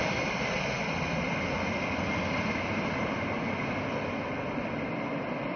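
Four-engine jet aircraft on landing approach with gear down: a steady jet engine noise with a high whine, easing off slightly toward the end.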